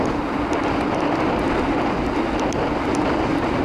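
Steady wind and tyre noise from a bicycle riding along a wet road, heard through the bike's camera microphone, with a few faint ticks.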